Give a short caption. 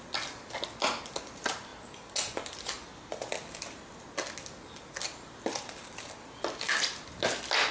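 Stiletto heels clicking on stone paving slabs in uneven steps and taps, some with a gritty crunch of grit and dry leaves underfoot.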